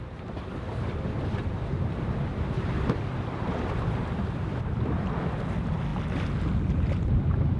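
Wind buffeting the microphone, with water rushing past the hull of a sailing yacht under sail in a fresh, gusty breeze; a steady, rumbling rush.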